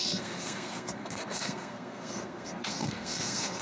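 Handling noise as someone shifts in bed: bedding and pajama fabric rustling and rubbing against the handheld device's microphone, with a few soft clicks.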